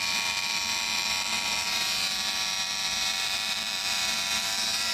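Electric hair trimmer buzzing steadily as it is run along the nape of the neck, clearing stray hairs from the neckline of a short haircut.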